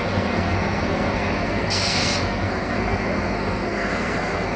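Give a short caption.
ADH11 diesel railcar running.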